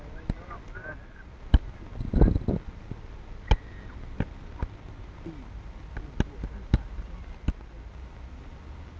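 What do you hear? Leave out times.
Kicks and gloved punches smacking a handheld kick shield and pads: about ten sharp slaps at uneven intervals.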